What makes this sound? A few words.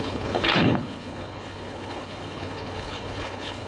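car door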